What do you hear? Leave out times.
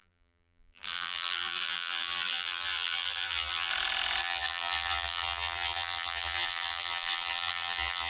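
Hercules cordless impact wrench hammering a suspension control-arm bolt tight.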